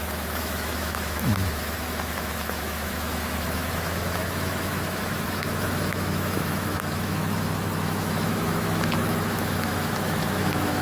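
Heavy truck's diesel engine labouring steadily as it climbs a steep dirt hill, growing slightly louder as it comes closer. Scattered sharp ticks of rain hit the phone, and there is a brief louder sound with a quickly falling pitch about one and a half seconds in.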